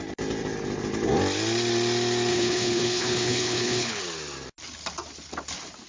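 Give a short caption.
Liquid trickles into a plastic funnel.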